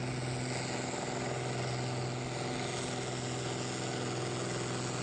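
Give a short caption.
John Deere 4430's turbocharged six-cylinder diesel engine at full throttle under heavy load, pulling a weight-transfer sled. The engine note holds steady throughout.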